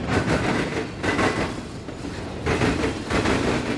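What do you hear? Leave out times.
Freight train of autorack cars rolling past close by: a steady rumble, with the steel wheels clicking and clunking in a regular rhythm as they cross joints in the track.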